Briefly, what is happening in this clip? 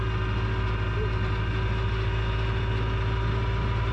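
New Holland tractor engine running under load as its hydraulic arms raise and tip a high-lift sugarcane basket.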